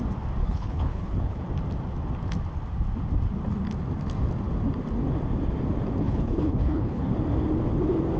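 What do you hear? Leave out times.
Wind rumbling on a handheld camera's microphone as a bicycle rides at speed, a steady low buffeting with a few faint clicks.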